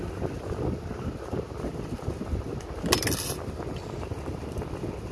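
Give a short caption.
Steady low rushing noise of air buffeting the microphone.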